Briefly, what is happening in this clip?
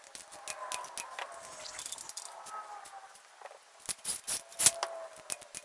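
Light, irregular metallic clicks and taps of hand tools being handled around an engine on a stand, with no power tool running.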